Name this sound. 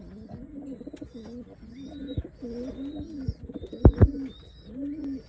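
pigeon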